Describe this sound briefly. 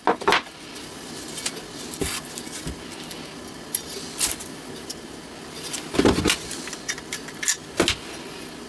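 A small hammer tapping rapidly on the edge of a cast-iron Stanley 110 block plane to cut masking tape along it.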